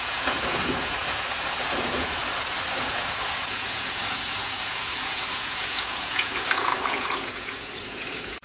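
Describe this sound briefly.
Tomato sauce sizzling in a skillet as cooked meatballs are slid in off a plate with a spatula, with a few small knocks.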